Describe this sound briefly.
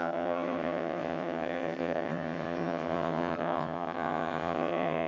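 A basketball bouncing on an indoor court with a few sharp knocks, over a steady background of kids' voices talking.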